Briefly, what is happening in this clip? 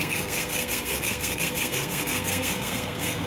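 Hands rolling and pressing soft muthiya dough of grated bottle gourd and flour between oiled palms: a faint, quick run of soft rubbing and squishing strokes, over a faint steady hum.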